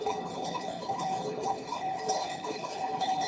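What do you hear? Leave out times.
Many bells worn by a moving flock of ewes clanking and jangling continuously, a dense mix of ringing notes at many different pitches.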